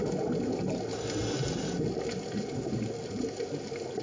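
Scuba diver's exhaled bubbles underwater over a steady underwater noise. A burst of bubbling starts about a second in and lasts about a second.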